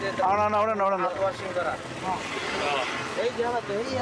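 Men talking in Malayalam, overheard at a distance, over a steady low hum of street traffic.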